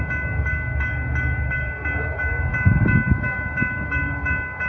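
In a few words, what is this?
crossing bell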